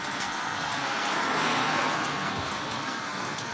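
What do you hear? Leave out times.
Street traffic.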